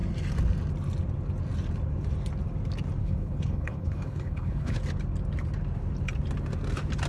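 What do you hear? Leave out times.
Steady low hum inside a car, with faint rustling and small clicks from people handling food wrappers and eating.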